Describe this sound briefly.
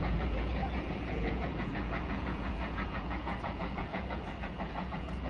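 Steam train pulling away: a steady low rumble with a fast, even beat of exhaust and wheels on the rails.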